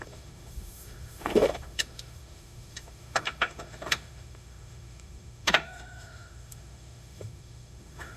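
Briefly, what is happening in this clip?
Socket wrench working the mounting bolts of a track loader's front idler, cracking them loose: scattered metal clicks and clinks.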